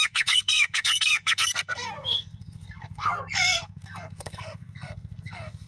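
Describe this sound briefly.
Grey francolin calling.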